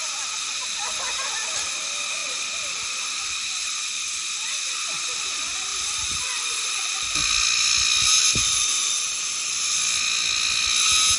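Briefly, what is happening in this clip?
A steady chorus of forest insects, several shrill high tones held without a break.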